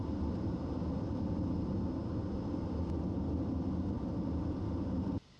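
Steady road noise of a car driving on a paved road, a dense low rumble of tyres and engine. It cuts off suddenly near the end, leaving a much quieter background.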